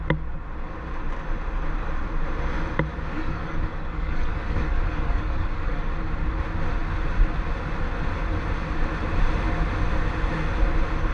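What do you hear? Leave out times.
Racing Bobby-Car coasting downhill on asphalt: steady rolling rumble of its wheels with wind rushing over the onboard microphone.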